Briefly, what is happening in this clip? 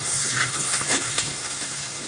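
Chopped onions sizzling in hot oil in a kadai, freshly added and being stirred with a wire mesh frying spoon that scrapes and taps against the pan.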